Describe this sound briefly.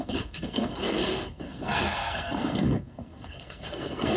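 Zipper of a fabric tool bag being pulled open in several short strokes.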